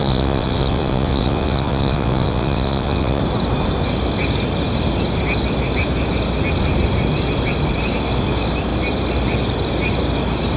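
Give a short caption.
A steady chorus of chirping insects.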